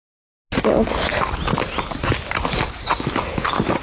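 A horse's hooves walking, an irregular run of clip-clop steps on the track, starting after a moment of dead silence. High chirping tones come in near the end.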